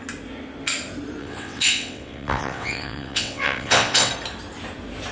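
Kitchen dishes and utensils clinking and knocking several times, loudest toward the middle, over a steady low hum.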